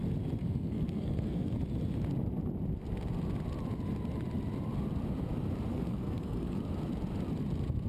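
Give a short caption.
Heavy, steady wind noise buffeting a helmet-mounted camera's microphone during a parachute descent under canopy, with a faint thin wavering whistle at times.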